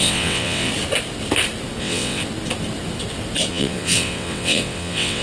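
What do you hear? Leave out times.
Scattered light taps and clicks of hands working a sheet of aluminum skin onto a trailer's tail section.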